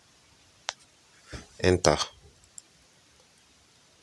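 A single sharp click a little under a second in, a finger tapping the phone's touchscreen as an address is entered; a fainter tick follows later.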